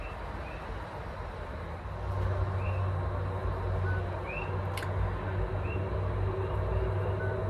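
Road traffic: a low vehicle rumble that swells about two seconds in and stays up, with short high chirps repeating every second or so over it and a single click midway.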